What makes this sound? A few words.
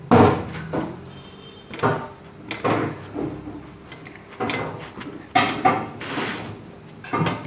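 cloth pressing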